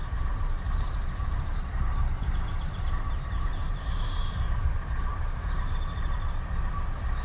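Steady low outdoor rumble with a faint constant hum, and small birds chirping and trilling now and then over it.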